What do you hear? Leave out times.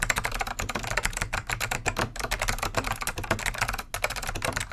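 Continuous touch-typing on a Dell AT101 keyboard with Alps SKCM Black switches, click-modded by removing the retaining tabs from the tactile leaves, giving a dense run of sharp keystroke clicks.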